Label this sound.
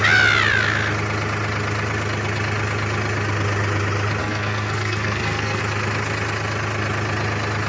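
tractor engine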